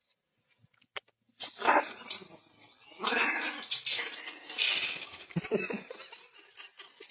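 A small dog barking and growling in repeated bursts, starting about two seconds in.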